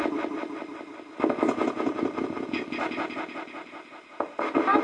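Spirit communication device (spirit box) playing through its wooden speaker box with echo: a fast, choppy stutter of chopped fragments and static that swells up suddenly about a second in and again near the end, fading in between.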